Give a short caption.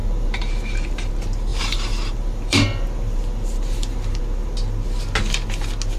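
Steamed pumpkin slices being tipped from a stainless steel bowl into another bowl: soft sliding and light knocks, with one sharp clink and brief ring.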